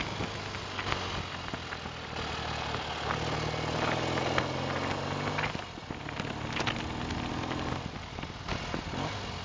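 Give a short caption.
Freshly rebuilt BSA A65 650 cc parallel-twin engine pulling the motorcycle along the road, heard from the handlebars over steady wind and road noise. The engine note climbs in pitch several times as it accelerates, dropping away in between. It is running smoothly on its running-in miles.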